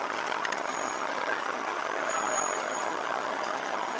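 Steady city street traffic noise, an even hum with no distinct events and a few faint clicks near the start.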